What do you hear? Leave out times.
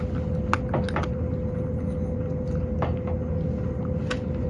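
A cat eating dry kibble from a bowl.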